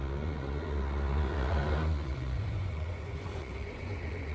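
GAZ-63 truck with a swapped-in Mercedes engine driving, the engine getting louder and higher as it accelerates about two seconds in, then easing off.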